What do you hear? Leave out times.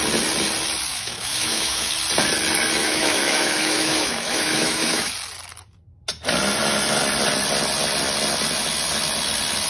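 Cordless electric ratchet running, loosening the bolts that hold the mower deck's belt covers.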